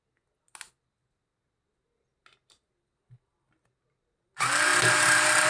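Flipkart SmartBuy 3.6 V cordless screwdriver running in reverse, backing a screw out of plywood. It starts about four and a half seconds in and runs steadily, after a faint click early on.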